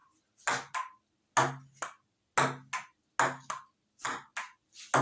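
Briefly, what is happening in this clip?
A rally of table tennis played on a wooden dining table: the ping-pong ball clicks off rubber paddles and bounces on the tabletop.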